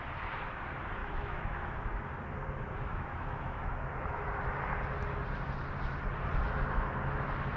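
Interstate highway traffic: a steady rush of tyre and engine noise, with a passing vehicle swelling up and fading away around the middle and again near the end.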